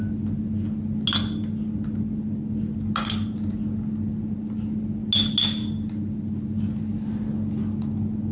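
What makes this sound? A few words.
spoon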